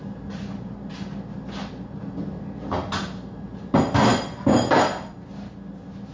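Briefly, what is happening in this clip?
Kitchen handling noise: a scattering of knocks and clatters.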